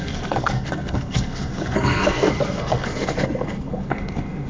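Hands rummaging in a cardboard shipping box and moving card stacks: scattered taps and knocks, with a stretch of rustling and scraping in the middle.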